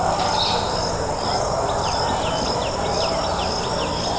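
Outdoor ambience: insects trilling steadily at a high pitch, with a bird giving a quick series of short falling chirps in the middle.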